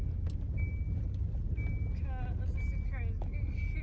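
Inside a small car driving over a rough, rutted grass-and-dirt farm track: a steady, heavy low rumble of road and engine noise, with a short high beep repeating about once a second.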